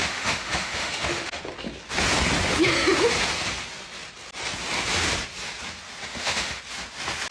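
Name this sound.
plastic bag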